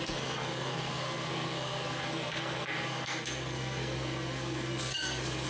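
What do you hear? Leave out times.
A stone pestle working in a granite mortar, with scattered knocks.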